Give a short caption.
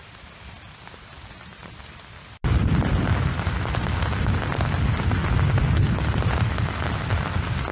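Rain falling on a military poncho shelter overhead.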